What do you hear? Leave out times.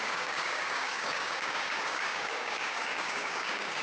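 Applause from a group of people: many hands clapping steadily.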